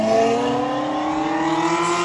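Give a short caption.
Supercar engine at full throttle, its note climbing steadily as it accelerates, heard in two separate runs.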